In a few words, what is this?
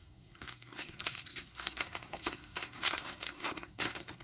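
card pack wrapper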